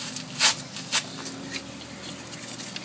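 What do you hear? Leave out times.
Gloved hands handling a VW Jetta's ABS wheel-speed sensor and its wire at the front wheel hub: faint rubbing with a few small clicks.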